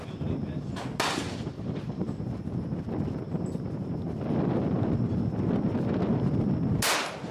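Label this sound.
rifle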